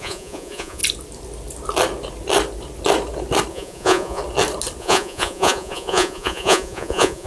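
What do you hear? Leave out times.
Close-miked eating sounds: a person chewing crunchy food.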